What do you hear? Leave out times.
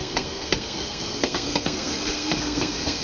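Meitetsu electric train pulling out of the station.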